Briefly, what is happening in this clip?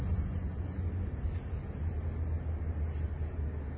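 Steady low road and tyre rumble inside the cabin of a moving Jaguar I-Pace electric car, with no engine note.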